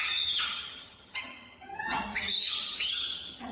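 Baby macaques squealing in short high-pitched bursts, with one call rising in pitch about one and a half seconds in.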